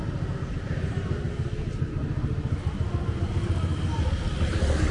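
Street traffic: a steady low rumble of vehicle engines that grows louder near the end as a vehicle comes closer.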